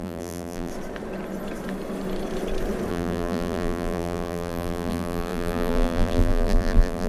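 Fat-tyre e-bike being ridden over rough ground: a steady motor hum under tyre rolling noise, which gets louder about two and a half seconds in, with a couple of low bumps near the end.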